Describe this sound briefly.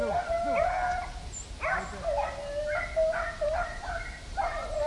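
Pack of beagles baying while running a rabbit: a steady string of short, choppy barks with a few longer, drawn-out bays.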